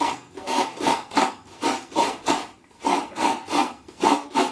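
A half coconut scraped hard against the serrated blade of a kayuran (coconut grater stool), grating out the white meat in quick rhythmic rasping strokes, about two to three a second, with a couple of brief pauses.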